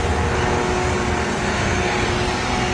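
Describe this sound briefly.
Wind rumbling on the microphone, with a distant engine humming steadily.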